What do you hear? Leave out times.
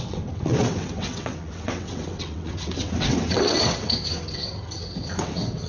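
Kittens playing on a wooden floor: scattered soft thumps, paw patter and clattering of small plastic cat toys, over a steady low hum.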